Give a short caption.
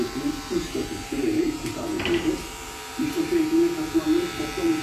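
Wahl Magic Clip hair clipper with a guard, buzzing steadily as it cuts through beard stubble to fade the beard.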